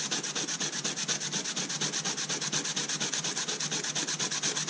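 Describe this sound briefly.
Green Scotch-Brite pad scrubbing a brass plate coated in metal polish, in rapid back-and-forth strokes.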